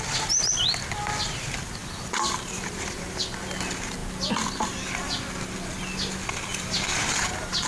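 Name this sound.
bird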